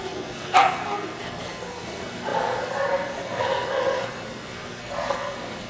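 A dog gives one sharp yip about a second in, the loudest sound here, over people talking in the background.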